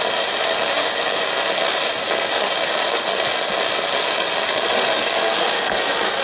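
Portable radio giving out a steady hiss of static, used for a radio scan on a paranormal investigation.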